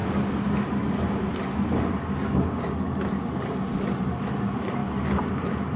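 Horse-drawn tram running along its street rails: a steady rumble from the steel wheels on the track, with faint clicks now and then.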